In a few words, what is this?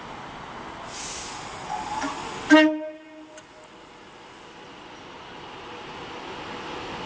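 train horn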